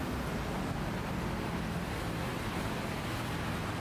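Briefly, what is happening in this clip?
Steady city traffic noise from a busy multi-lane avenue: cars and buses passing.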